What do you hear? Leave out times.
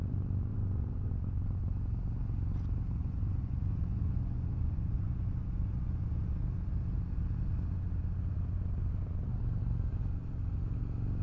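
Harley-Davidson V-twin motorcycle engine running steadily at cruising speed, its low, even drone heard from the rider's own bike.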